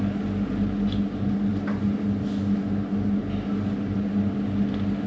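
A steady low hum, with a few faint clicks and taps from small parts being fitted inside a motorcycle helmet.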